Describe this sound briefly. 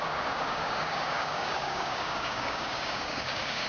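Emergency vehicle sirens on responding fire apparatus. First a siren falls in pitch over a heavy engine rumble.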